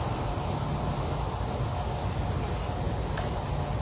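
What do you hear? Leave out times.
A steady, high-pitched chorus of night insects.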